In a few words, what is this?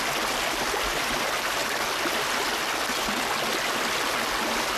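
water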